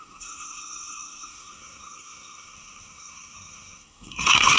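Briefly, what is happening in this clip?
A scuba diver's regulator breathing, heard underwater.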